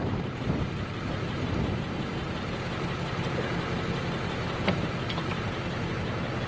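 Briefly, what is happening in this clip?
An engine idling steadily nearby.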